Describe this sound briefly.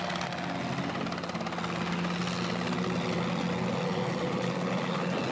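Small two-bladed training helicopter hovering just above the ramp, heard from outside, its rotor and engine running steadily.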